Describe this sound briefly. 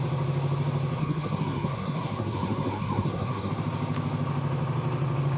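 Honda CB400SS's 397 cc air-cooled, carbureted single-cylinder four-stroke engine idling steadily with an even, unchanging beat.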